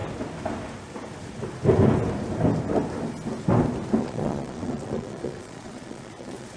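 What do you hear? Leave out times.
Thunderstorm.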